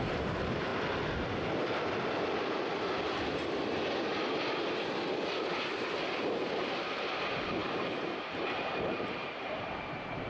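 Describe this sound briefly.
Boeing 747-400 freighter's four jet engines and airframe on final approach with landing gear down.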